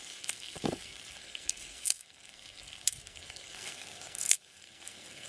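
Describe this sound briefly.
Dry twigs snapping sharply, one at a time, as they are broken by hand for kindling, over a steady rushing hiss of flowing river water.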